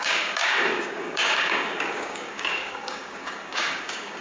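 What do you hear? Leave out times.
Irregular clicks, knocks and light metal rattles from a thin metal connector rod being fitted into a wooden table leg on a metal cross support.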